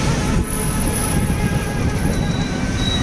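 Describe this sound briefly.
Steady rumble of a moving vehicle and surrounding street traffic.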